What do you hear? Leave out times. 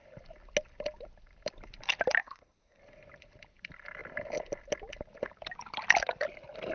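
Water sloshing and gurgling, muffled, heard through a camera in an underwater housing as a diver swims.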